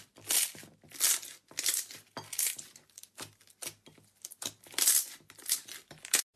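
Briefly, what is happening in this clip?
Hands squishing, pressing and stretching slime, among them foam-bead slime, giving irregular crackling and popping clicks, denser and faster in some stretches.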